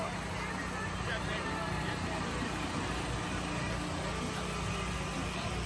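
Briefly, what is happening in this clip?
Farm tractor engine running steadily as it tows a parade float past close by. Crowd voices call out over it.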